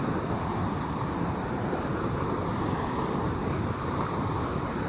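Water rushing steadily through a barrage's sluice gate, a constant even churn of turbulent water.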